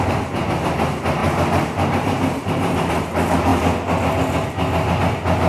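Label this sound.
machine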